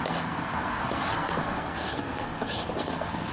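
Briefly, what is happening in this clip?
Plastic screw-top lid being twisted shut by hand on a jar of fish-feed pellets: irregular sharp clicks.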